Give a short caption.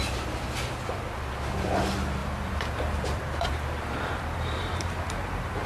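A few faint, scattered light clicks and taps over a low steady hum.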